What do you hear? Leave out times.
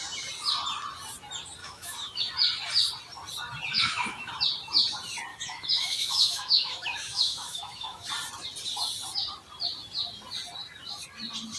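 Small birds chirping repeatedly: quick, high, slightly falling chirps that come in runs.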